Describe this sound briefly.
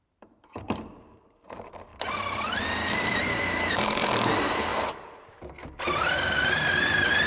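Cordless drill driver driving screws into the timber staircase, running in two spells. The first whines up in pitch and has a short harsh burst.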